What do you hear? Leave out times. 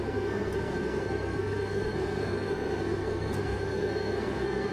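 Cabin sound of a Tupolev Tu-154B-2 on the ground with its Kuznetsov NK-8-2U turbofan engines running at a steady low power, a steady rumble with high turbine whine tones.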